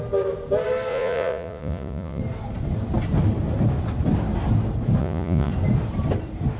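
Steam whistle of East Broad Top No. 15, a narrow-gauge steam locomotive, giving one short blast of about a second and a half, several tones sounding together and stepping up in pitch partway through. Under and after it, the steady rumble and clickety-clack of the train rolling over the rails.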